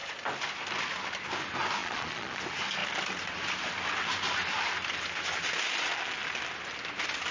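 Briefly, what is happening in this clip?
Wet splashing and slopping of liquid paint and mud being poured and smeared, coming and going.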